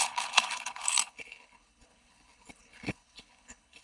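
Stone artifacts and pieces of petrified wood clinking and clattering against one another as a hand rummages through a bowl of them, a rapid jumble of hard clicks lasting a little over a second.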